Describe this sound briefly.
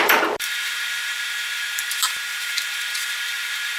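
Sewing scissors cutting through a polyester blouse on a cutting mat.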